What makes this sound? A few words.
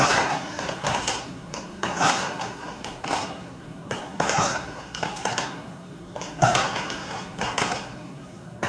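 breathing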